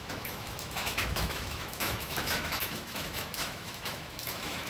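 Hailstones falling: an irregular clatter of sharp hits on hard surfaces over a steady rain-like hiss.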